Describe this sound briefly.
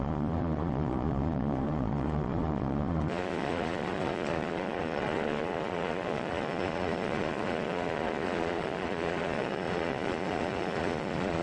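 Steady road noise inside a moving car: engine and tyre rumble.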